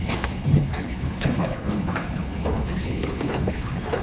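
Eating at the table: a metal spoon clicking and tapping irregularly against an earthenware soup bowl, about ten short clicks in four seconds, over a steady low room background.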